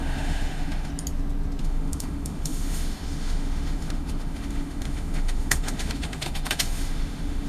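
Typing on a computer keyboard: irregular key clicks, a few scattered early on and a quick run near the end, over a steady low hum.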